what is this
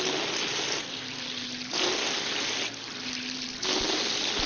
Soundscapes > Indoors
The sound a bright splash with a lot of high frequency content Sound recorded while visiting Biennale Exhibition in Venice in 2025 Audio Recorder: Zoom H1essential